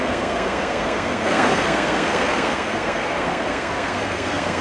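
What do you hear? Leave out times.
Sea surf washing up on a beach: a steady rush of waves.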